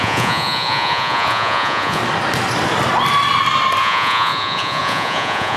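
Volleyball play in a large gym: many short sharp hits and bounces of volleyballs from several courts over a steady din of players' voices, all echoing in the hall.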